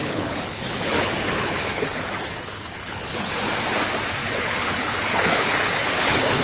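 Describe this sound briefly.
Waves washing onto a shore.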